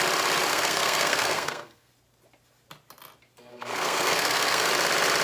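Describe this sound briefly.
Brother overlock serger stitching at speed, standing on a vibration-damping machine mat on a wooden table. It runs in three spells.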